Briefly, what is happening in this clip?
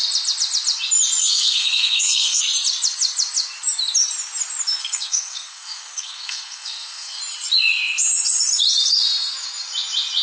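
Several songbirds singing in overlapping phrases of quick chirps and rapid trills.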